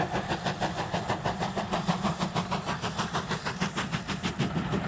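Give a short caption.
Steam locomotive No. 2999, a GWR Saint class two-cylinder 4-6-0, working a passenger train past: fast exhaust beats.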